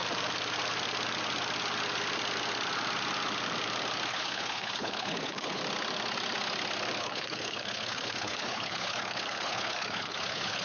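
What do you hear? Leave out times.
Harley-Davidson V-twin engine running on a propeller test stand, driving a spinning propeller.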